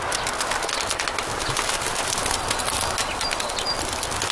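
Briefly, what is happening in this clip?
Rabbit moving over dry leaves and loose soil.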